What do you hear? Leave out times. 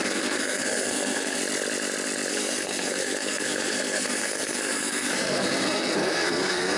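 Partner 350 two-stroke chainsaw starting up and running at high throttle, sawing into willow and birch wood.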